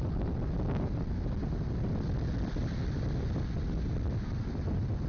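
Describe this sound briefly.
Strong wind buffeting the microphone: a loud, steady, rumbling roar, with surf washing on the beach underneath.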